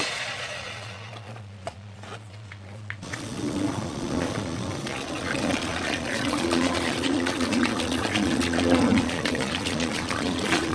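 Water from a garden-hose spray nozzle splashing into a plastic bucket, filling it and foaming up the car-wash soap; the water stream starts suddenly about three seconds in.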